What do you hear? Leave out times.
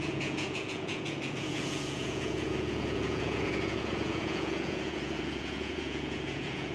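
Narrow-gauge Darjeeling Himalayan Railway diesel locomotive running steadily as it hauls its coaches past.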